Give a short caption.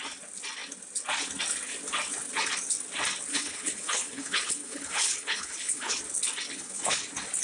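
Ryobi 3200CD small-format offset printing press running.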